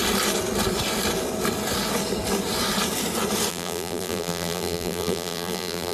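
Water buffalo being milked by hand: streams of milk squirting into a part-full steel bucket in a quick, even rhythm of about two to three squirts a second.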